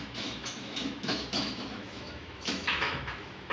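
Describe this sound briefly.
Pegs being set into the holes of a pegboard and picked from a plastic basket.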